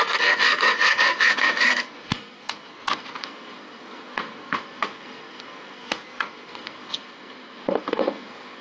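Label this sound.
saw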